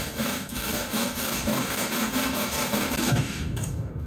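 Slag being chipped and scraped off a fresh weld on a steel plate with a hand tool: quick, repeated scraping strokes, with one sharper knock about three seconds in.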